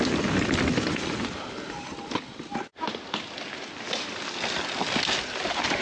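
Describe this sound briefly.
Mountain bike riding down a trail.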